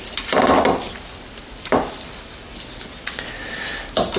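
Steel gears of a 1930 Sunbeam Model 9 three-speed gearbox clinking and knocking against the selector mechanism and casing as a gear cluster is worked into place. A short flurry of clicks comes about half a second in, then a few sparse single clicks, with more near the end.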